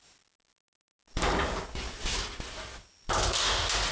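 A moment of silence, then about two and a half seconds of knocking and rattling from a louvered closet door being handled and opened, loudest near the end.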